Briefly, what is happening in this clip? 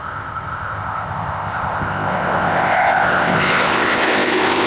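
Tsukuba Express train passing through a station at around 130 km/h without stopping.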